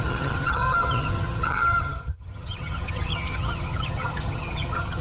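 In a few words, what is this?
goose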